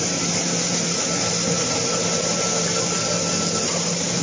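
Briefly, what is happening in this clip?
Toilet-roll bundling and packing machine running: a steady mechanical drone with a constant high hiss and a low hum, with a few faint clicks.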